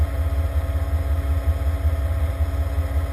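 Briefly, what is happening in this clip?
Heavy truck's diesel engine idling steadily, a constant low rumble.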